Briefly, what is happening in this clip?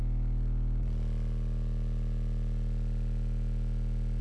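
Single 12-inch Rockville K9 car subwoofer in a ported box playing a steady 40 Hz test tone at full volume, a burp test driving it hard for a power measurement. It is a loud, deep, unbroken drone with a row of overtones above it.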